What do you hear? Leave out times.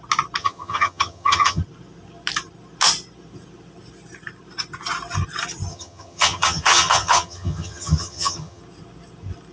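Clicks, knocks and rattles of a Kyocera FS-6525 laser printer drum unit's plastic parts being handled and worked with a screwdriver during disassembly.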